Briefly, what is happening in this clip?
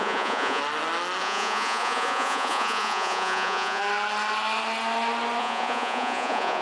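Infiniti G35x and Honda Civic drag racing: engines revving hard off the line and accelerating down the strip.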